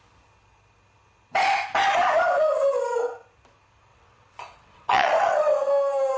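Small black dog howling twice, each howl about two seconds long and sliding down in pitch.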